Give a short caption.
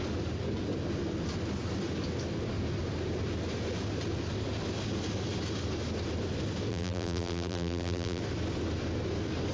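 Steel coal hopper cars rolling past at speed, wheels clattering steadily over the rail joints with a constant heavy rumble.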